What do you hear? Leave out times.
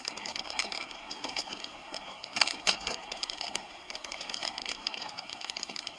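Dog sled running over a snow trail.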